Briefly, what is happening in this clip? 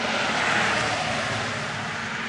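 A vehicle passing on the road.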